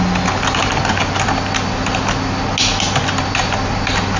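Typing on a computer keyboard: an irregular run of key clicks, with a few harder keystrokes a little past the middle.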